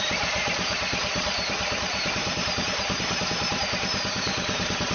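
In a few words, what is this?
electric drill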